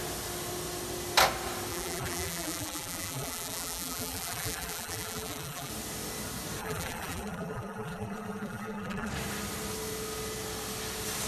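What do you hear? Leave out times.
Automatic plastic-film winder running.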